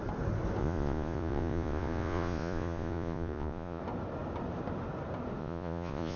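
Steady low road rumble inside the cabin of a moving camper van travelling at motorway speed, with a brief louder hiss near the end.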